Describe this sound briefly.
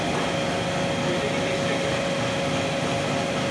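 Electric band saw running unloaded, its motor giving a steady hum with a high, even whine, before any cut is made.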